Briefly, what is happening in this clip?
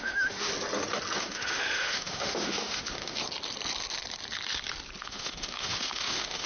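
Close, irregular crinkling and rustling with many small crackles, as of something being handled near the microphone. It opens with a few short, high whistled notes that slide up and down.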